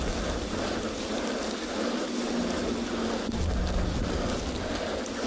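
Bicycle rolling slowly over thick lawn grass: a steady hiss of tyres and grass blades, with scattered small ticks.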